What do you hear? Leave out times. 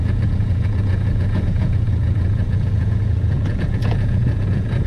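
Outboard motor of an inflatable boat running steadily underway, a constant low hum.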